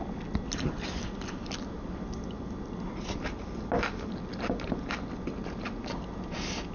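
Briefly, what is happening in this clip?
Close-up mouth sounds of a person chewing red-wine-marinated chicken and stir-fried vegetables, with soft crunching and many small wet clicks.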